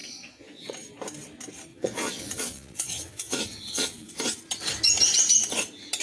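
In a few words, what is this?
scraping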